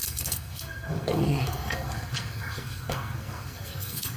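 A few scattered small clicks and taps of a knife cutting peeled red ginger into small pieces, with the pieces dropping into a blender jar.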